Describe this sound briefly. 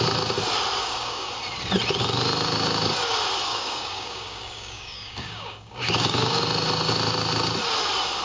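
Webra 61 glow engine in a RamTec ducted fan unit being cranked by a handheld electric starter.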